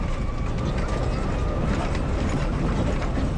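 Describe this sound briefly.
Rally car engine running hard, heard from inside the cockpit on a gravel track, its pitch rising and falling through gear changes. Scattered sharp knocks from the car on the rough surface.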